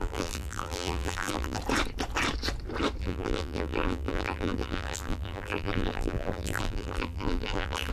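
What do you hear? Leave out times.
Close-miked crunching and chewing of crispy fried food, crisp bites coming in quick irregular clusters.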